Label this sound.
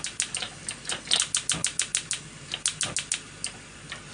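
stove buttons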